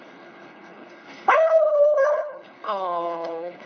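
A dog giving two drawn-out, howling vocal calls while the two dogs are at play. The first is higher and lasts about a second; the second comes about half a second later and is lower, dropping slightly in pitch.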